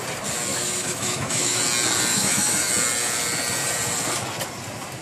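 Small kiddie-ride car running along its guide track: a steady buzzing hum with hiss, louder in the middle and easing off near the end.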